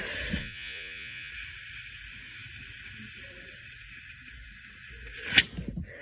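Green gas hissing steadily from an upside-down can into an airsoft gun magazine's fill valve as the magazine is charged. The hiss stops with a sharp click shortly before the end.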